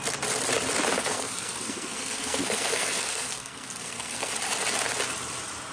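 Shark Navigator Lift-Away upright vacuum running over a shaggy rug while sucking up a dry mix of glitter, sequins, beads and grit, which crunches and rattles through the head and hose. The crunching swells about three times as the vacuum is pushed forward in strokes.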